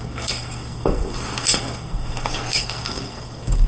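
Scissors snipping three times, sharp clicks about a second apart, amid a soft rustle of hands working the staghorn fern's roots and moss, with a dull knock near the end.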